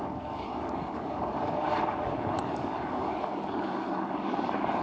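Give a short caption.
Airbus EC120B helicopter, with its single Turbomeca Arrius turboshaft and rotors running, flying low display manoeuvres; the noise swells and fades as it turns.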